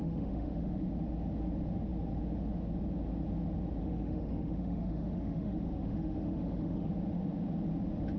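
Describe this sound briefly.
Steady, deep cabin noise of a Boeing 767-300ER in flight at altitude, heard from a window seat over the wing: engine drone blended with airflow, unchanging throughout.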